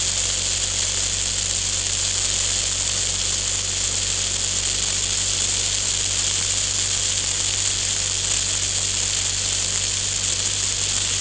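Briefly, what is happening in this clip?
Steady hiss with a low hum beneath: the wind and road noise of a vehicle driving along at a constant speed, picked up by a small onboard camera.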